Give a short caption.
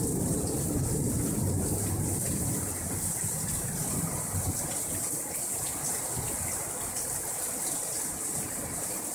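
Heavy thunderstorm rain pouring steadily off the eaves and pelting the roofs.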